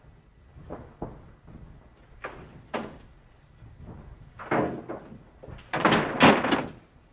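Car door of an old wood-bodied station wagon being worked as someone climbs in: a few light knocks, then a louder cluster of clunks and rattles in the second half as the door is shut.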